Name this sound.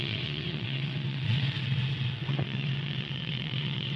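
vehicle engine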